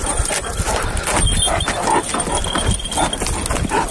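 Footsteps and irregular clinks and knocks while several large Anatolian shepherd dogs are walked on heavy chains.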